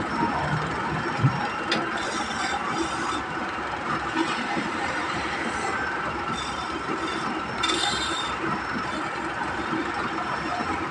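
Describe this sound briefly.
Wood lathe running steadily while a hand-held turning chisel scrapes against the spinning wood in short bursts.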